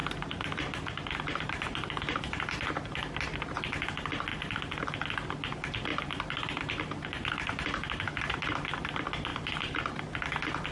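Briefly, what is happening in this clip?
Fast continuous typing on a Tofu60 60% mechanical keyboard with Gateron KS-3X47 Black linear switches lubed with Krytox 205g0, an FR4 plate and foam-filled case.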